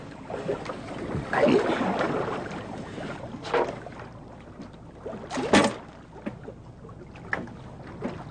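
Small open wooden fishing boat at sea: water rushing and slapping against the hull with wind, and a few sharp knocks, the loudest about five seconds in.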